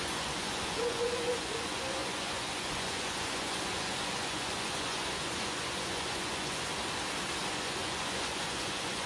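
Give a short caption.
Heavy rain falling steadily on a concrete driveway and garden plants, an even hiss.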